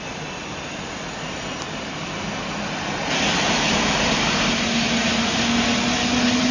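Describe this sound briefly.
Twin-turbine Agusta A109 helicopter starting up. A turbine whine rises in pitch and grows louder.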